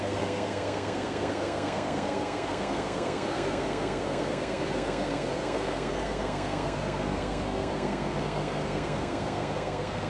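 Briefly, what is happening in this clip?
Calcium carbonate ball mill plant machinery running: a loud, steady, unbroken drone with a low hum underneath.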